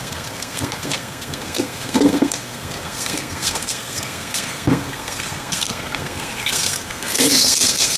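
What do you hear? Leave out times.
Hands handling cardboard and paper craft pieces on a table: scattered light clicks, taps and short rustles as pieces are pressed down and moved.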